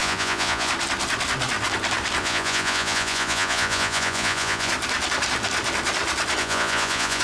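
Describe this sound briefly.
Hands being scrubbed.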